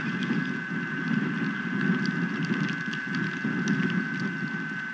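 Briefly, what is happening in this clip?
Storm wind buffeting an outdoor nest-cam microphone in gusts, under a steady high tone. Scattered light ticks run through it, the sound of hail or sleet striking.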